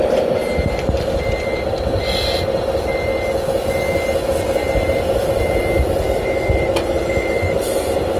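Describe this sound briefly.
Steady hum of the radio-controlled construction models' motors and hydraulics, with bursts of gravel scraping and rattling.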